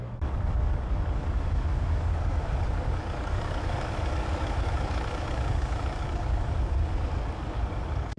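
A van's engine running steadily with a deep low sound, starting about half a second in and cutting off suddenly near the end.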